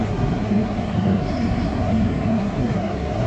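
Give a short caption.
Steady machine hum with a constant low drone and a fainter, higher steady tone over a light hiss.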